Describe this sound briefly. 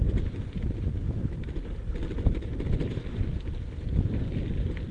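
Wheeled dog-sled rig rolling fast over a dirt track, its wheels and frame rattling without a break, with wind rumbling on the microphone.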